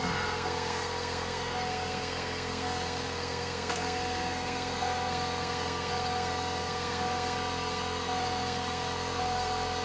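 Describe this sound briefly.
Steady electric motor hum and whine that holds one pitch throughout.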